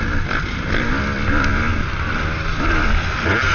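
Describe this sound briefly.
KTM 200 EXC two-stroke dirt bike engine revving up and down under hard riding on a dirt motocross track, heard from a helmet-mounted camera, its pitch rising and falling with the throttle.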